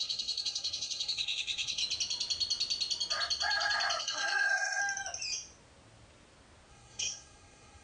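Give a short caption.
Lovebird calling in short, sharp high chirps.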